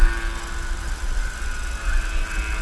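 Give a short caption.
Wind rumbling on the microphone, with the faint drone of a radio-controlled Edge profile aerobatic plane's motor and propeller in the air, its pitch wavering as it manoeuvres.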